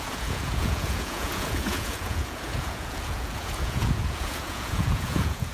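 Small sea waves washing and splashing against rocks at the shoreline, with wind buffeting the microphone in uneven low rumbling gusts.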